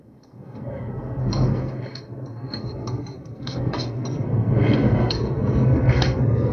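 Chopsticks clicking and scraping against the rim of a ceramic bowl as the last of the food is shovelled into the mouth: many quick, irregular clicks over a low steady hum that grows louder in the second half.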